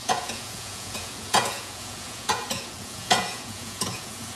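Quartered mushrooms sizzling in butter and olive oil in a frying pan on high heat, searing. Two metal spoons toss them, knocking and scraping against the pan in sharp clacks every half second or so.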